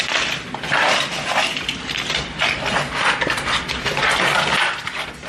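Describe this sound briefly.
Loose coins clattering and clinking out of a cardboard honor box as it is tipped and shaken over a table, mixed with knocks and rustling of the cardboard.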